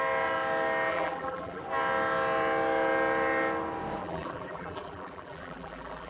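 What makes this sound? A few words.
train horn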